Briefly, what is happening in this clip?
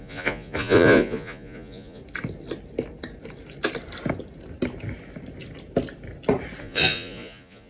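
Close-up mouth sounds of eating spaghetti: wet chewing and lip smacks in short bursts.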